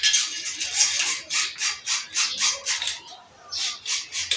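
Steel brake cable being pulled through its greased outer housing: a faint rhythmic rasping of about five strokes a second, which pauses about three seconds in and then goes on with a few more strokes.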